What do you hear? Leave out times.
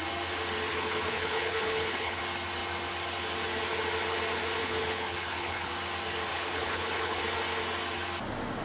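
Steady mechanical whir with a low hum, like a fan or motor running.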